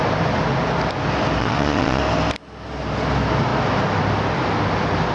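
Steady city traffic noise, the even hum of cars on the streets below. About two seconds in, the sound cuts out suddenly and swells back over about a second.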